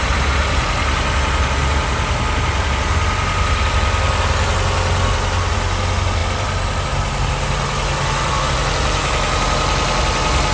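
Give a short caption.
Toyota Sera's 1.5-litre 16-valve EFI inline-four idling steadily with the hood open.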